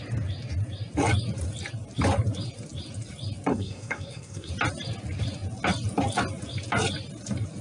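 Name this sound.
spoon stirring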